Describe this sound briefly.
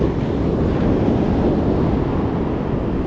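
Ocean surf breaking and washing up a sandy beach, rising and falling in loudness as each wave comes in, with wind buffeting the microphone.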